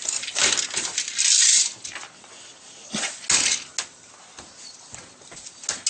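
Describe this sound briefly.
Wire dog crates rattling and clinking as dogs shift and press against them.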